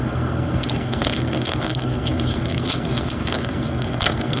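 Cellophane wrapper of a trading-card cello pack crinkling and crackling as fingers pick at it to tear it open, starting about a second in with many sharp, irregular crackles.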